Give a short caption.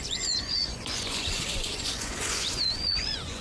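Bush ambience: several birds calling, with short high chirps and lower wavering calls scattered throughout, over a faint steady hiss, with a few brief clicks or rustles.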